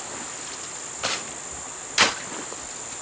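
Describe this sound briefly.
A steady high-pitched insect drone, with sharp knocks of a hand tool striking.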